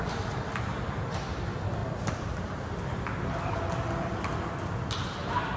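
Table tennis balls clicking off paddles and tables in an irregular run of sharp ticks, from a practice rally and other tables in play around it.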